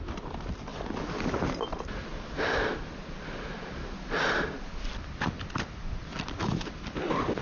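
Hands handling a backpack and the gear clipped to it: fabric rustling and light clicks, with two short, louder swishes.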